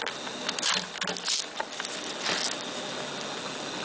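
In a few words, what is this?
camera handling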